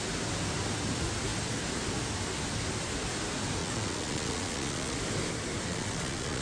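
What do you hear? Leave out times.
Waterfall pouring into a plunge pool close by: a loud, steady, even rush of falling water.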